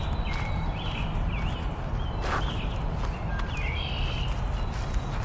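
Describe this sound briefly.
Outdoor park ambience: birds chirping in short, scattered calls over a low, steady rumble.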